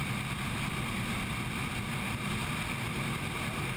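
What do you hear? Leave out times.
Boeing 777 just after takeoff: loud rushing airflow and engine noise heard from the landing-gear bay as the gear is retracted and the bay doors close.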